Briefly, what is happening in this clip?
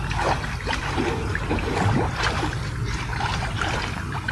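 River water sloshing and splashing around someone wading chest-deep, with many small, irregular splashes and rustles as he pushes in through half-submerged branches.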